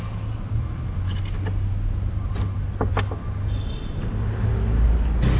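A motor vehicle engine running steadily in a low rumble, with a few light clicks and a rise in rushing noise near the end.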